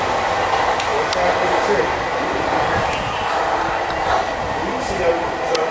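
Southern Class 313 electric multiple unit pulling away down the line, a steady running noise from its wheels and motors.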